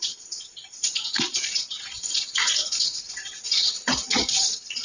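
Fried bhallay (gram-flour fritters) being dropped one by one into a bowl of water to soak: faint, irregular small splashes and drips.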